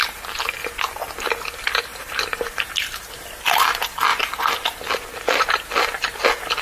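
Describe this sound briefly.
Close-miked chewing and biting of chicken curry and rice eaten by hand.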